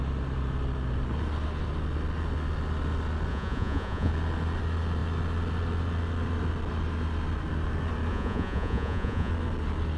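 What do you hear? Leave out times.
Motorcycle engine running steadily under way, with road and wind noise.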